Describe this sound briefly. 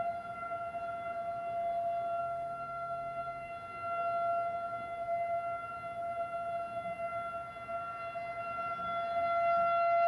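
Federal Signal 2001-AC rotating warning siren sounding a steady tone at a fixed pitch.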